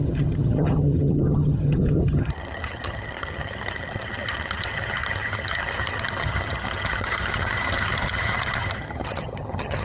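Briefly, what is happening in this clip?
Wind buffeting the microphone in heavy gusts on an exposed, foggy mountainside.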